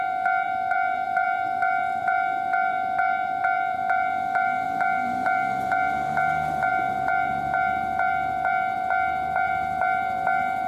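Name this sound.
level crossing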